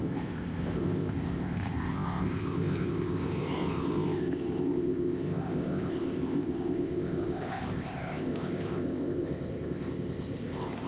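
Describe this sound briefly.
1996 Honda XR100R's air-cooled four-stroke single-cylinder engine running hard in a dirt-bike race, heard from on the bike, its revs rising and falling over and over as the rider opens and closes the throttle.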